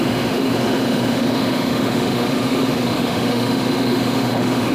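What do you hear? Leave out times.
Steady hum of a large indoor hall, made up of several unchanging tones.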